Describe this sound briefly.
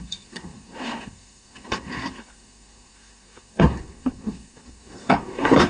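Rusty old hand-crank coffee grinder being handled and taken apart with a screwdriver: metal parts clinking, knocking and scraping against each other and the workbench.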